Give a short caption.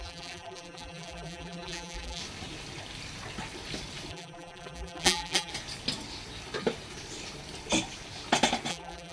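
Sliced onions and whole spices sizzling steadily in hot oil in a metal cooking pot as the onions brown.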